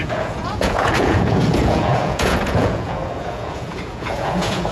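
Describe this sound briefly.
Bowling alley noise.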